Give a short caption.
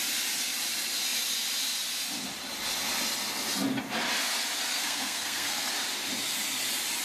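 Furness Railway No. 20, an 1863 Sharp Stewart steam locomotive, hissing loudly as steam blows from its front end.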